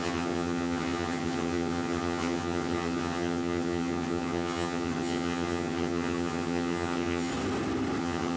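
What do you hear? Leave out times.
Rotary lead-smelting furnace in operation: the burner firing into the drum and the drum turning give a loud, steady mechanical drone with a low hum, and faint high clicks now and then.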